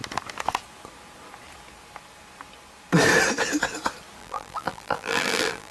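A person breathing out hard twice close to the microphone: a breathy rush about three seconds in lasting about a second, and a shorter one near the end. Light clicks come before and between them.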